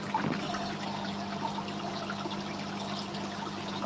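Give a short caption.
Aquarium water trickling and bubbling steadily, with many small crackles, over a low steady hum from the tank's equipment.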